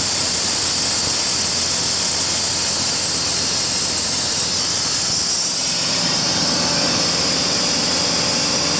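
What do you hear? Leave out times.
Loud, steady high hiss of compressed air rushing out of a portable air compressor, with its John Deere 4045DF four-cylinder diesel engine running steadily underneath.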